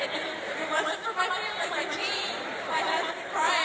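Indistinct voices and chatter in a large hall, with no clear words.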